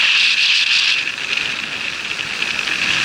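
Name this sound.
skis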